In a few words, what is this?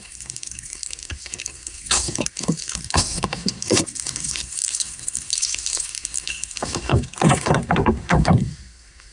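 digging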